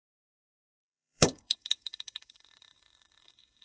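A small hard object hitting a hard surface once, loudly, about one and a half seconds in, then bouncing in a run of quickening clinks with a high ring that die away.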